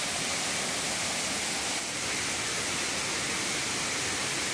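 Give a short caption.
Steady rushing of waterfall and flowing stream water.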